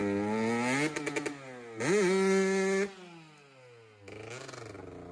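Dirt bike engine revving hard in repeated throttle bursts. The pitch climbs sharply, is held high for about a second, then falls back to a low idle before a lighter rev near the end.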